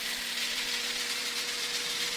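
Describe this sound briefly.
A screw-drive garage door opener running a sectional garage door, with a steady motor hum and metal-on-metal noise from the drive, hinges and rollers. It is a fairly noisy door.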